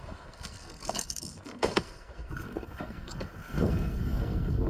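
Water splashing a few times beside a small boat, then heavy wind buffeting the microphone from a little before the end.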